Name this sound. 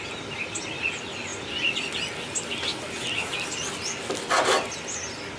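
knife slicing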